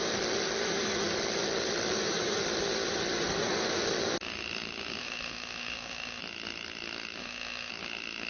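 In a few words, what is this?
welding arc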